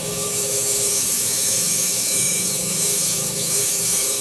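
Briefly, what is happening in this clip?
Power tool working wood: a steady motor whine under a loud, rough hiss that comes and goes as the tool is pressed to the wood.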